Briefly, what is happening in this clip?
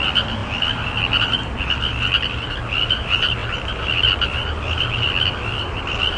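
A chorus of frogs calling continuously in a rapid, pulsing trill, with a low rumble underneath.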